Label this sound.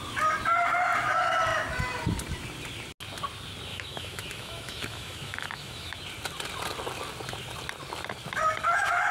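rooster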